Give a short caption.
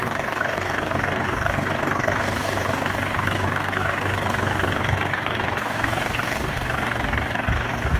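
Kubota L1-225 small diesel tractor engine running.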